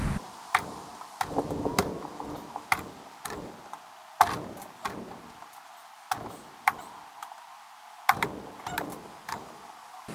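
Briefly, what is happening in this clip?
Fish being handled and dropped into a foam cooler.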